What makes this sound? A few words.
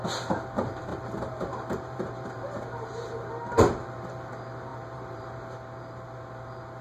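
room tone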